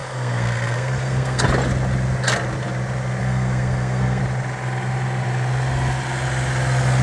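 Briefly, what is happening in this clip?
Takeuchi TB025 mini excavator's diesel engine running steadily while the boom, arm and bucket are worked.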